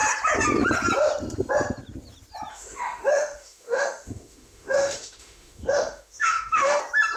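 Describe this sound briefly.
Dog barking and yipping.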